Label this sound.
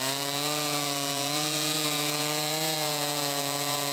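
chainsaw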